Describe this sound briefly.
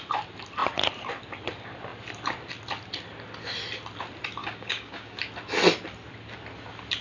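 Crisp, hollow golgappa (pani puri) shells being bitten and chewed close to the microphone: a run of small crackling crunches, with a few louder crunches as whole shells are bitten.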